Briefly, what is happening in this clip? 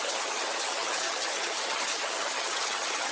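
Steady rain falling: an even hiss of many small drops, holding the same strength throughout.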